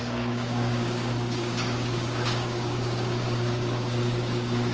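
Linear LDO50 half-horsepower chain-drive garage door opener running as it raises the door, with a loud steady buzz. The buzz is typical of this model rather than a fault.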